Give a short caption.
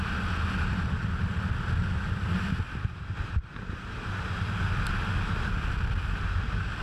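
Wind buffeting the microphone of a GoPro held on a pole out of a moving car's window, loud and steady, with road rumble underneath.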